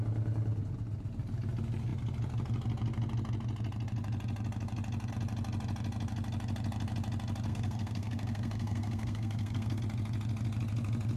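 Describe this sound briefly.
A 1976 Chevrolet C10's V8, supposedly a 350, idling while missing badly on two cylinders even though it is getting spark and fuel.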